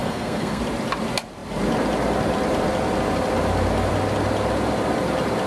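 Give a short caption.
Warner & Swasey No. 4A turret lathe's geared headstock running with the spindle and chuck turning at speed.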